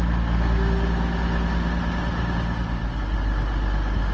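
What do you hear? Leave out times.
Class 222 Meridian diesel multiple unit's underfloor Cummins diesel engines running steadily at the platform.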